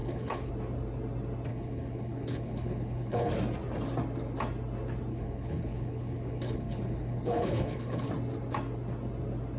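Color printer running, with a steady motor hum, and feeding out menu prints about one sheet every four seconds. Each sheet comes with a short papery swish as it is ejected into the tray, followed about a second later by a sharp click.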